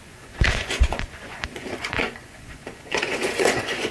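Cardboard packaging being handled and two hard-cased units lifted out of it: a few sharp knocks and deep thumps in the first two seconds, then about a second of cardboard scraping and rustling near the end.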